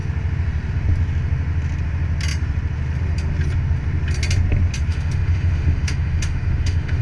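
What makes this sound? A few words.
tractor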